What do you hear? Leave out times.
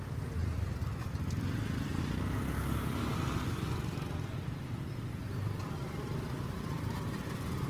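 Street traffic with motorbike engines passing close by, over a steady rumble of road noise.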